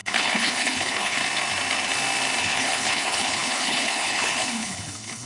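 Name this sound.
blender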